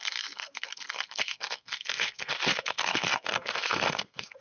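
Clear plastic bag crinkling and crackling as hands work it open, with many sharp crackles, loudest in the second half.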